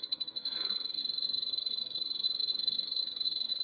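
Spektrum DX7 radio transmitter beeping as its adjust key is held down to scroll the aileron swash-mix value from +60 to −60. The high-pitched key beeps come faster and faster and, under a second in, merge into one continuous tone as the value steps rapidly.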